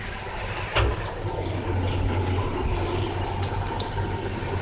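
A steady low hum, with a single knock about a second in and a few faint high clicks a little before the end.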